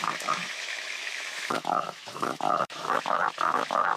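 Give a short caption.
Fish frying in hot oil in a wok, a steady sizzle.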